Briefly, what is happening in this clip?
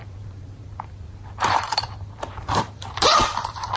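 Plastic packaging crinkling and tearing as hands open packets, in a run of short bursts with brief pauses between them.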